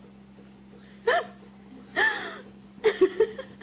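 A person laughing in three short bursts about a second apart, the last a quick run of laughs.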